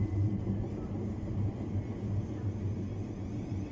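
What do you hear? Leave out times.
Thameslink Class 700 electric multiple unit running slowly past the platform: steady rolling noise and a low electric hum.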